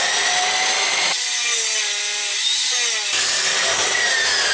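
Abrasive chop saw cutting through 3-inch mild-steel exhaust pipe: a loud, continuous grinding whine of the cut-off wheel in the metal, with an abrupt change in tone between about one and three seconds in.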